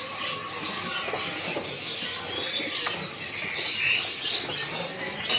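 Many small caged songbirds chirping and twittering, short high chirps scattered over one another against a busy background hum.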